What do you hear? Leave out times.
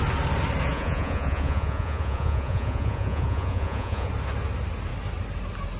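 Heavy diesel engines of earthmoving machines, a bulldozer and dump trucks, running under load. The sound changes abruptly several times between clips.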